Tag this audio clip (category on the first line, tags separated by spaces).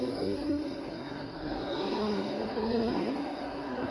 Soundscapes > Urban
rail tram tramway